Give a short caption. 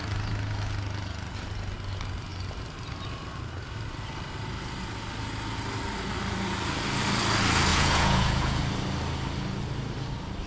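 Engines of vehicles passing on a street.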